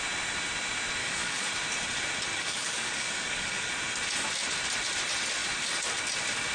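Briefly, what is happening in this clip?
Scattered short, soft rustles and crackles of a plastic LED light strip and its blue adhesive backing being handled, over a steady background hiss.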